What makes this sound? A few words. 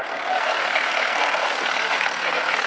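aircraft engine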